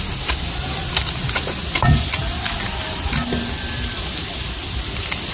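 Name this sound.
rooster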